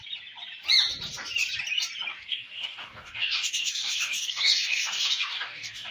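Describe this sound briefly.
A colony of budgerigars chirping and warbling together in a continuous busy chatter of overlapping high calls, louder in stretches now and then.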